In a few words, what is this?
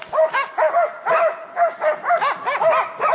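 dog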